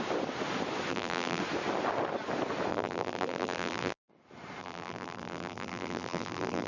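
Rushing water of a swollen, flooded river, a loud steady rush, mixed with wind buffeting the microphone. The sound cuts out completely for a moment a little past halfway, then comes back in.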